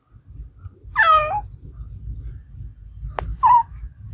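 Domestic cat meowing: two loud meows about two seconds apart, each falling in pitch. Near the end comes a sharp click, then one short, quieter call.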